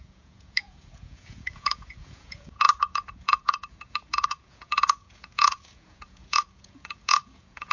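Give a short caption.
Wooden claves (rhythm sticks) tapped in an irregular pattern, each stroke a short hollow click.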